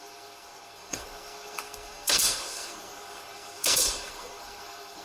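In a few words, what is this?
brad nailer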